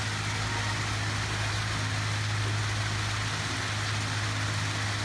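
Steady low electrical hum with an even hiss over it, the continuous background drone of a running fan or appliance.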